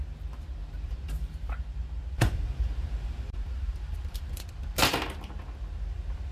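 Pens and a folded sheet of paper being set down on a table: scattered light clicks and taps, the loudest a short clatter about two-thirds of the way through, over a steady low rumble.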